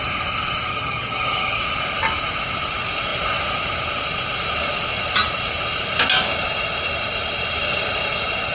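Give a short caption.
Camping lantern burning with a faint, steady hiss, broken by a few sharp clicks and pops.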